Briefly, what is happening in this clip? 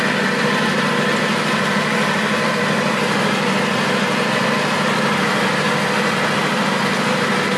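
Ford 7610 tractor's turbocharged diesel engine running steadily at a constant speed.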